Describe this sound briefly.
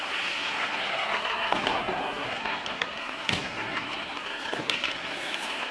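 Ice hockey practice on a rink.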